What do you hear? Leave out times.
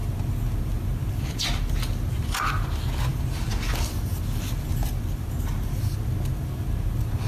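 Pages of a large printed book being turned by hand: soft paper rustles and flicks.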